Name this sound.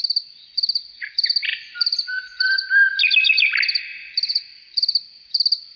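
birds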